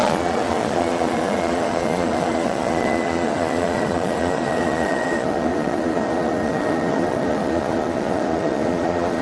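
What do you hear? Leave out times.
Fighter jet engine and rushing air heard inside the cockpit: a steady loud noise with a high whine that changes abruptly a few times.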